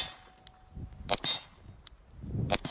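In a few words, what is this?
pistol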